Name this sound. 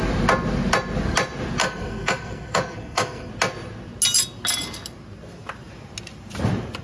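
tool clicking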